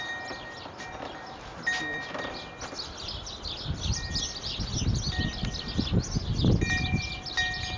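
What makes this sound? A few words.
wind chime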